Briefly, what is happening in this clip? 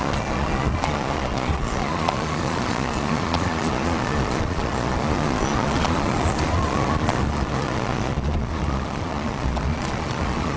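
Steady wind on the microphone, a continuous low rush, with road traffic and indistinct voices underneath.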